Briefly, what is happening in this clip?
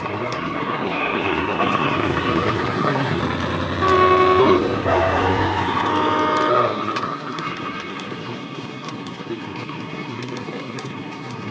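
Class 68 diesel locomotive sound file from a model's DCC sound decoder, played through its small speaker.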